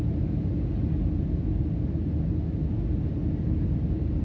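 Steady low rumble of a Boeing 737-400 airliner's CFM56-3 jet engines and airflow, heard from inside the passenger cabin.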